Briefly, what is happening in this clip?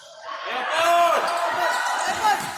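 Futsal play in a large, echoing indoor hall.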